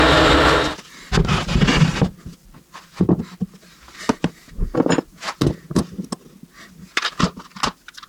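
CNC router spindle running, cutting off about half a second in; then a scatter of light clicks and knocks as tools are set into the pockets of an MDF drawer-organizer tray.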